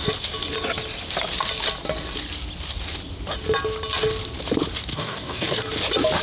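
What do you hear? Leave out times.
Gordon Setter puppy eating from a stainless steel bowl: quick clicks and clinks against the metal as it feeds, the bowl knocking and scraping over the dry ground.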